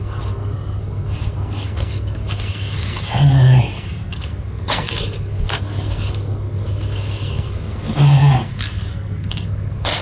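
Fishing line being pulled by hand off a Shimano Plays 3000 electric reel, a metre at a time. Scattered scrapes and rustles of line and hands over a steady low hum.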